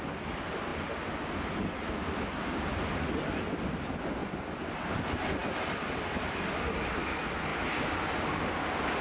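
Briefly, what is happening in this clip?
Heavy storm surf breaking over rocks and against a harbour breakwater, a continuous rush of waves at an even loudness. Strong gale-force wind buffets the microphone, adding a low rumble.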